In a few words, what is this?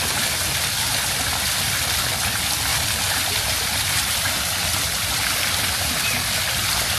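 water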